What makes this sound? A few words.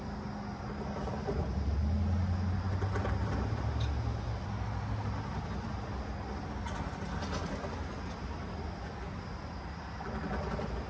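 traffic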